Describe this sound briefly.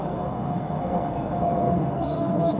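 Woodland birds singing, with many short chirps and quick falling notes. Under them a low, distant drone slowly falls in pitch and grows louder.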